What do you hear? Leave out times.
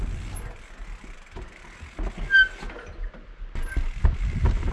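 Mountain bike rolling fast down a dirt singletrack: tyres on dirt and the bike rattling over bumps and roots, with wind on the microphone.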